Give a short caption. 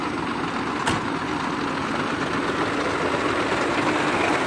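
Tow truck's diesel engine running steadily while its winch cable is pulled out to the crashed truck.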